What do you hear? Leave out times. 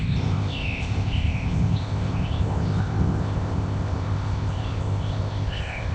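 Outdoor ambience: a few short bird chirps over a steady low rumble.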